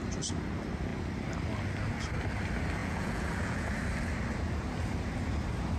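Steady outdoor background noise, a low rumble with a fainter hiss above it, holding level throughout.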